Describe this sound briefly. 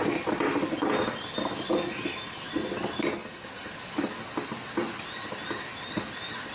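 Leatherman Juice multitool corkscrew being twisted into a wine cork and levered against the bottle neck: irregular metal-on-glass clicks and knocks with short runs of squeaks from the cork. A steady high-pitched whine runs underneath.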